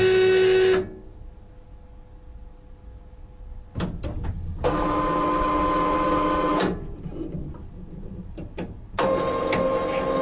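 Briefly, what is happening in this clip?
DTG garment printer running a head-cleaning cycle.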